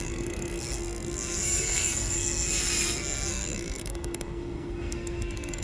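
Spinning reel being wound slowly while playing a hooked mullet, a soft whirr of the reel's gears, with a few quick clicks in the second half. A steady low hum runs underneath.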